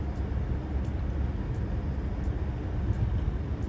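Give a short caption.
Steady low rumble of a car's engine and tyres heard from inside the cabin while driving on a snow-covered freeway.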